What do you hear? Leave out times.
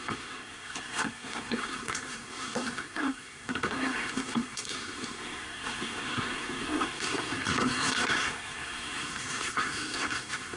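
Handling noise from a plastic bottle, a small pump and a hot glue gun being worked by hand.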